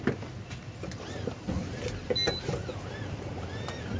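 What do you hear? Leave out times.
Boat creaking and squeaking, with a few sharp knocks, over the low steady hum of idling outboard engines.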